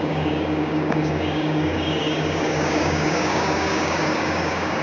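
Road traffic driving through a road tunnel, the engine and tyre noise echoing off the concrete walls into a steady, loud droning hum.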